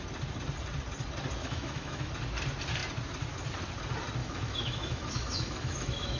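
Small narrow-gauge diesel locomotive running slowly as it approaches with its coaches, a steady low engine rumble.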